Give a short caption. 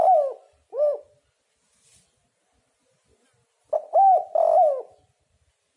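Spotted dove cooing.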